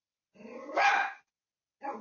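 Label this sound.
dog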